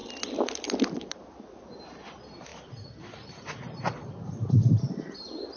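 Wood fire crackling with many sharp pops inside a perforated steel washing-machine drum; it cuts off about one and a half seconds in. Then it is quiet, with a few faint ticks, a low rumble, and birds chirping near the end.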